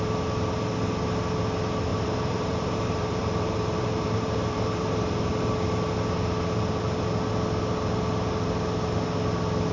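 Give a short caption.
Piper Cherokee 180's four-cylinder Lycoming O-360 engine and propeller running steadily at cruise, heard inside the cabin as a constant, unchanging hum.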